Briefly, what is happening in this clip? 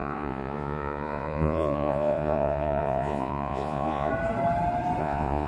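Seoul Metro Line 8 train's inverter-driven traction motors whining as the train accelerates away from a station, several tones climbing steadily in pitch and stepping back down to climb again, over the rumble of the wheels on the rails.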